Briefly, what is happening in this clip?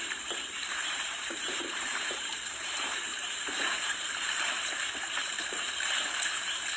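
A swimmer's strokes splashing irregularly in a swimming pool, over a steady hiss of water.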